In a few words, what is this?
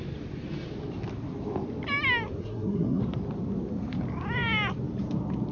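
cat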